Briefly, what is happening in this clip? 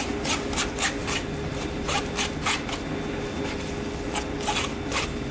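Metal spoon scraping and clicking against a fine wire-mesh strainer as cooked pumpkin is pressed through it, in irregular strokes.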